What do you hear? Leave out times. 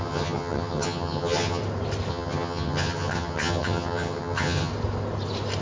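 Chopsticks clicking and scraping against a stainless steel bowl as sliced salted figs are tossed in it: irregular light clicks, a few sharper ones, over a faint steady low hum.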